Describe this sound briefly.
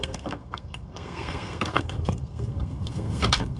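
Parts of a Dewalt DCF899 cordless impact wrench being handled and fitted together: irregular clicks, knocks and rattles as the motor and metal gear housing are set into the plastic housing shell.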